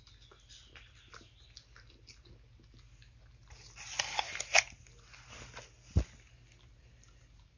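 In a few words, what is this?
dog eating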